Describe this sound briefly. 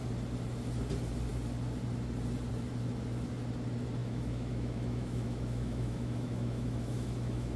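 Steady low hum of restaurant kitchen equipment.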